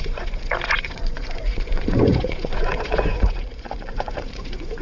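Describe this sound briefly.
Muffled underwater noise picked up through an action camera's housing: a steady low rushing of water with swells as the diver swims, broken by a few sharp knocks.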